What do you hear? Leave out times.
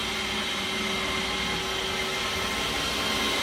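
iRobot Roomba robot vacuum running on a hardwood floor.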